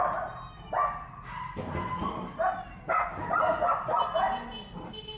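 A dog barking in a run of short barks, one every half second or so, with brief pauses between.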